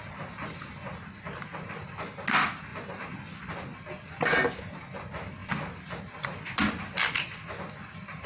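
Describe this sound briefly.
Large kitchen knife chopping peeled cassava root on a plastic cutting board.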